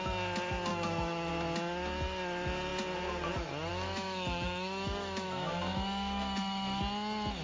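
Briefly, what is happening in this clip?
Chainsaw at high revs cutting down through a large block of wood.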